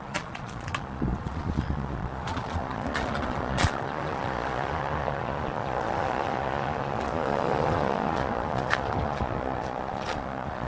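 Footsteps on pavement and scattered small clicks over a steady outdoor background noise that swells a little in the middle.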